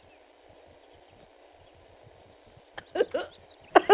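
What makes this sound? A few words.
laughter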